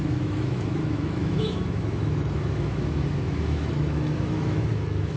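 Road traffic: a steady low engine rumble from passing or idling motor vehicles.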